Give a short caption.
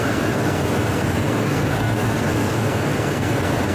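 Steady background noise with a low rumble and no distinct events, of the kind a running air conditioner or ventilation makes.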